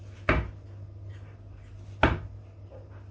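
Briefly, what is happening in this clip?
Steel-tip darts striking a Winmau Pro SFB sisal bristle dartboard.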